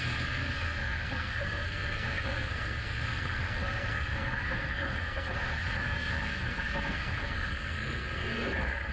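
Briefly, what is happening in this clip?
Demolition derby car's engine running hard and revving up and down, heard from inside the gutted cabin.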